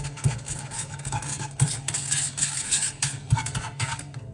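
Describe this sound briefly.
Wire whisk beating thick chickpea-flour batter in a saucepan.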